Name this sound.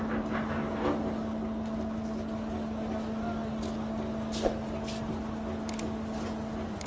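engine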